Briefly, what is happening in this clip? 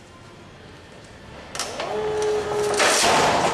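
A handheld breaching tool forced into the lock side of a wooden door.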